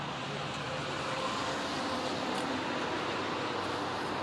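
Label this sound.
ambient noise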